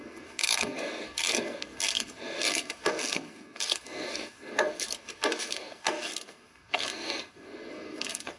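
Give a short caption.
Ratchet wrench clicking in repeated short strokes, with a few sharper metal clicks, as it runs down the mounting bolts of a fuel transfer pump on a Caterpillar 3406B diesel.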